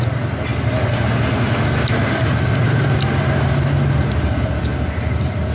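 A steady low engine-like rumble, swelling slightly about three seconds in, with a few faint metal clicks from an Allen key being turned in a bicycle disc brake caliper bolt.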